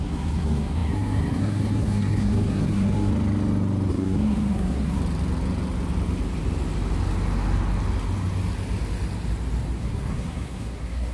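Road traffic going round a busy town-centre roundabout: a steady rumble of car engines that swells as a vehicle passes close, loudest about three and a half seconds in.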